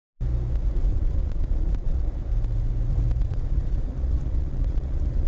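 Steady low rumble of a car's engine and tyres heard from inside the cabin by a dashcam while driving. It starts abruptly just under half a second in, after silence.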